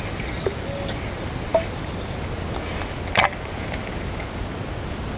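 A quiet background with a few faint clicks, and one short, sharp knock about three seconds in.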